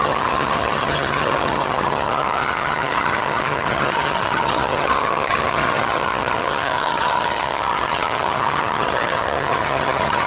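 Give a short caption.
Pickleball rally: paddles striking a plastic ball in a string of sharp pops.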